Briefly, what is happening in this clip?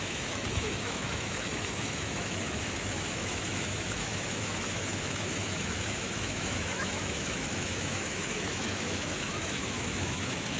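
Ground-level jet fountains spraying and their water splashing onto stone paving: a steady, even hiss.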